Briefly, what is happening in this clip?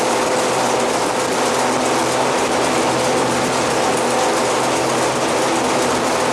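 331 cubic-inch small-block Ford V8 running on an engine dyno during a test run.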